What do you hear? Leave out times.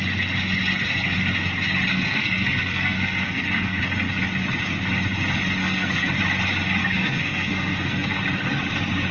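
Rice combine harvester's diesel engine running steadily under load as it harvests, growing slowly louder as it approaches.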